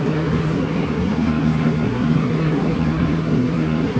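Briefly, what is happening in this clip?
Steady low hum of a running appliance motor, a few unchanging low tones.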